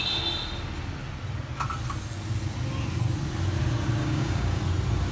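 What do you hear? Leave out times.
A steady low mechanical hum.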